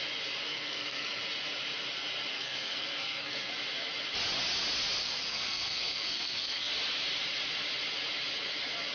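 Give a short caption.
HDPE extrusion blow-molding machine running with a steady mechanical hum holding several tones.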